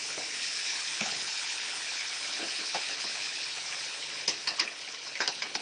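Onions sizzling steadily in hot oil in an aluminium pot as chopped tomatoes are tipped in for a biriyani masala. From about halfway, a metal slotted spoon clicks and scrapes against the pot several times as the mixture is stirred.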